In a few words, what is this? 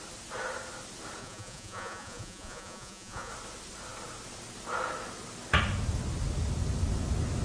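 rumble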